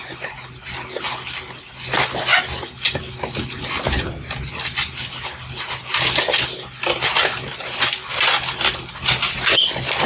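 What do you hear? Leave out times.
Latex modeling balloons squeaking and rubbing against each other as they are twisted and wrapped together by hand, in irregular bursts.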